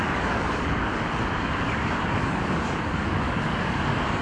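Steady rush of road traffic, an even hiss and rumble with no distinct events.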